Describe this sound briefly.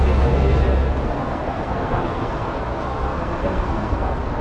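Motor traffic passing on a city road, with low wind rumble on the microphone of a moving bicycle.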